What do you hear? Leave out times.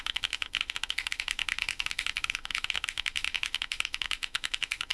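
Fast typing on a Helix Lab Aaru TKL custom mechanical keyboard with lubed Cherry MX Black linear switches and PBT keycaps, on a desk mat.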